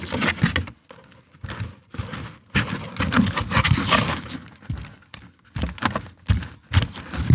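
Foam packing pieces being worked loose and pulled out of a 3D printer's enclosure: foam rubbing and scraping against the frame in irregular bursts, with a few light knocks.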